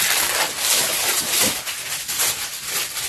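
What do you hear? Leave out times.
Small plastic bags of diamond-painting drills crinkling as they are handled and gathered up.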